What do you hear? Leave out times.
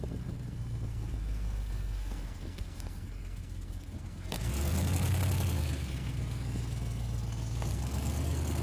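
A 1979 Jeep J10's AMC 360 V8 running through dual straight pipes, heard from inside the cab while driving.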